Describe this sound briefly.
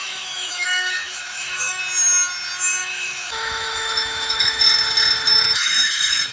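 High-speed rotary tool spinning a polishing bit against brass blowtorch parts.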